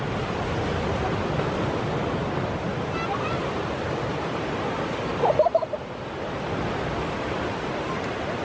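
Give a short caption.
Ocean surf breaking and washing up the beach, a steady wash throughout.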